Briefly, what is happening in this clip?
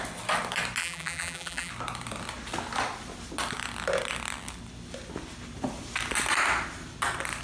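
Plastic ping pong balls bouncing and knocking on a ceramic tile floor as kittens bat them.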